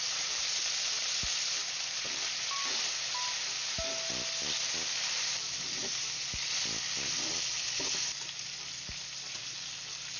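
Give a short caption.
Frozen shrimp, garlic and dried chili frying in hot oil in a nonstick pan: a loud, steady sizzle with a few clicks of a utensil against the pan.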